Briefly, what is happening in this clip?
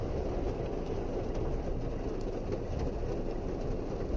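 Heavy monsoon rain pouring down and floodwater rushing along a flooded street, a loud, steady noise.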